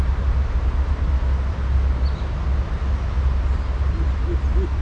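Steady low rumble of wind on the microphone beside open water. About four seconds in, a run of short hooting calls begins, each one rising and falling and a little longer than the one before.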